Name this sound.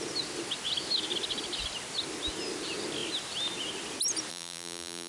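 bird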